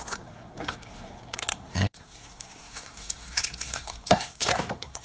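Aluminium foil crinkling and small clicks and taps as frozen test pieces are handled on it. The sound breaks off abruptly about one and a half seconds in, then irregular handling clicks and scrapes resume.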